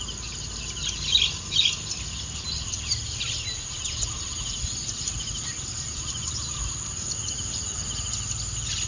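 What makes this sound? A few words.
rooster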